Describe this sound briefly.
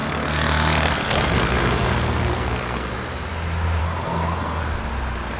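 Small two-stroke engine of a motorized bicycle with a jackshaft gear kit, running under way as the bike is ridden along a street.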